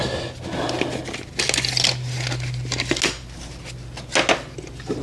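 A tape measure being handled in a work-gloved hand: faint rustling of the glove and a few sharp clicks and rattles of the case and blade, as a rough height is measured off the floor.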